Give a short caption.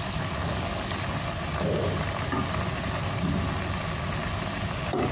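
Spice-coated taro root slices deep-frying in hot oil: a steady sizzle. There are occasional sharp knocks as pieces are dropped in and stirred with a spoon in the pan.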